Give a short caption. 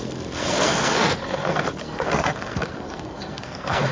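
Plywood concrete form being pulled off a set concrete pier pad.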